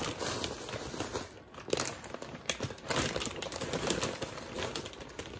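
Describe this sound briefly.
Plastic bag of potting soil crinkling and rustling as it is handled and soil is poured from it into a tray.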